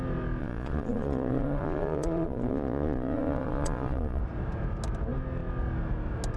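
Porsche 911 GT3 RS's naturally aspirated flat-six, heard from inside the cabin in Track mode, accelerating hard through the PDK gearbox. The pitch climbs and drops sharply with quick upshifts about one and two seconds in, climbs again, then falls away. Sharp, loud clicks of the shift paddles come several times.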